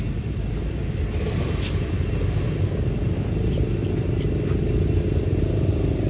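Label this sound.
ambient noise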